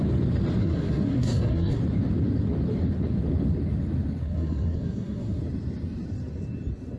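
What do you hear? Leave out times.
Freight cars of a manifest train rolling past: a steady rumble of steel wheels on rail.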